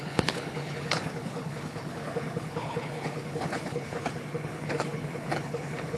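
A powerboat's single engine running steadily at low revs as it backs through a sheet of harbor ice, with scattered sharp cracks of the ice breaking against the hull.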